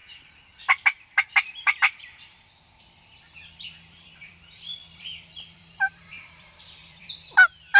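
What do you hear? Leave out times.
Wild turkey yelping.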